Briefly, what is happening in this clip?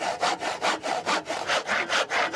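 Hand saw cutting through a wooden board.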